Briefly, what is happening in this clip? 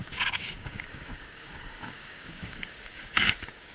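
Ocean surf washing up the beach, with a low rumble of wind on the microphone. A few sharp clicks and knocks stand out.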